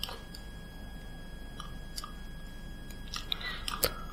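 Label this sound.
mouse clicks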